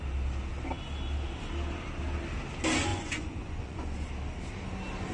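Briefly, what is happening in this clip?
Street traffic running by with a steady low rumble, broken by a few sharp clatters.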